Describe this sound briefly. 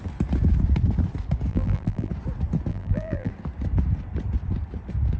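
Horse's hooves thudding on a sand arena surface, heard from the saddle of the horse being ridden.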